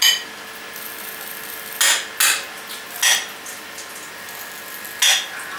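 Cutlery clinking against a plate five times, each clink ringing briefly, over a faint steady hum.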